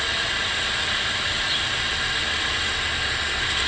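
Steady hiss with a low hum underneath, unchanging throughout, with no distinct event.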